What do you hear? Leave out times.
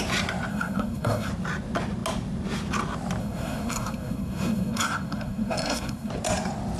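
Scattered light clicks, taps and scrapes of a stick against an open metal epoxy can and a paper plate on a scale, as the epoxy is scooped out and measured, over a low steady hum.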